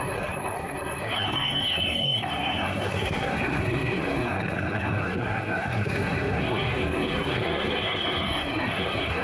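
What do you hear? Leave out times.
Street traffic heard from a moving two-wheeler: a steady low rumble of wind and road noise, with short high beeping vehicle horns sounding several times.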